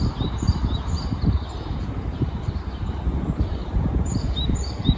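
Wind gusting against the microphone with a low rumble, while a bird sings phrases of short repeated high notes, about two a second, once at the start and again near the end.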